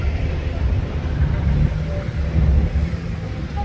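Low, steady rumble of a car's engine and tyres while it moves slowly in traffic.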